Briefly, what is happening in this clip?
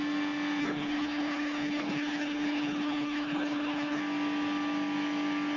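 Machines of an FBST-220 milling-and-sawing timber line running steadily with their electric motors, a loud even drone with a strong constant hum and no break.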